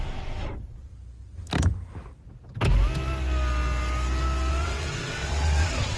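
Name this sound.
power window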